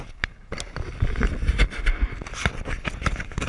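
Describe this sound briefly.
Handling noise on a jostled camera carried on horseback: crackling, scraping and rubbing close to the microphone, with heavy low thumps.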